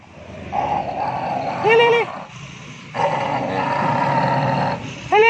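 Village dogs growling in a tense standoff, as a male dog snarls over another in mating-season aggression. The growl runs in two long stretches, and two short, sharp barks come about two seconds in and again near the end.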